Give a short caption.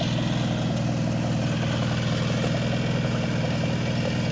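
Kubota K700 walk-behind power tiller's single-cylinder diesel engine running steadily under load as it rotavates a flooded paddy field, slowly growing fainter as the machine moves away.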